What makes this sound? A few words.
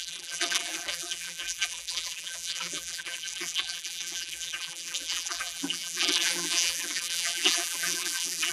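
frying oil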